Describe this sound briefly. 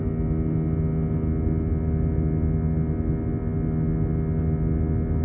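Airbus A320 cabin noise in flight: a steady jet-engine drone and airflow rumble with several steady engine tones held over it, and a few light clicks.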